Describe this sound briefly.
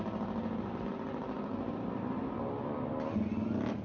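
Moto3 race bikes' 250cc single-cylinder four-stroke engines idling and being revved, the pitch sweeping up and falling back in several blips, with abrupt changes where clips are cut together.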